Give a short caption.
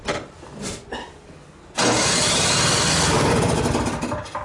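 A few knocks and clicks of handling.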